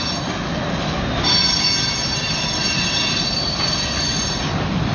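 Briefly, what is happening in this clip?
Freight train cars rolling past close by, wheels running on the rails.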